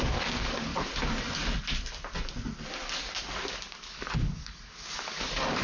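Thin wooden ceiling boards being pried and torn down by hand, cracking and splintering with debris falling, and one heavy thud about four and a half seconds in.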